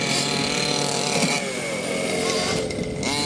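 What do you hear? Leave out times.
Several radio-controlled cars driven hard at once, their motors revving up and down constantly, with several rising and falling pitches overlapping.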